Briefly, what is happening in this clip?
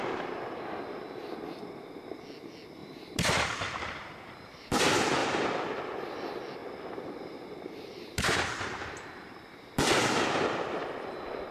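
Great Grizzly Tidal Wave 500-gram firework cake firing its 3-inch tubes one shot at a time. About seven shots.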